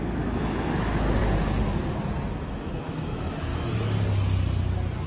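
Motor vehicle engines and road noise: a steady low hum under a rushing haze, with one engine note swelling louder about three and a half seconds in.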